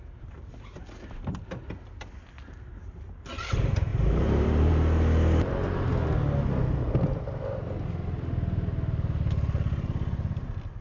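Gas motor scooter's small engine pulling away under throttle about three and a half seconds in, its pitch rising as it speeds up. It then runs steadily while riding and eases off near the end as the scooter slows. Before it pulls away there are a few light clicks of things being handled.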